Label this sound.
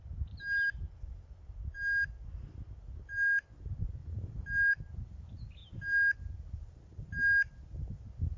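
beeper collar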